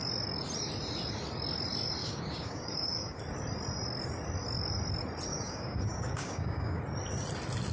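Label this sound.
draining water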